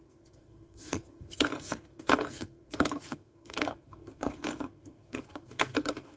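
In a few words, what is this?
trading cards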